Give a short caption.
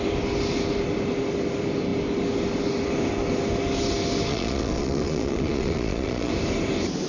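Steady jet aircraft noise from a parked airliner: an even rumble and hiss with a constant droning hum. It begins suddenly and stays level throughout.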